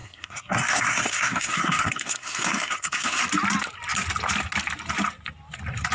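Wet fishing net being pulled and picked over by hand on mud as fish are freed from it: irregular rustling and squelching that starts sharply about half a second in, with short pauses.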